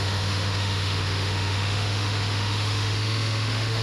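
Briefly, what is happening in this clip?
Off-road vehicle engine running steadily.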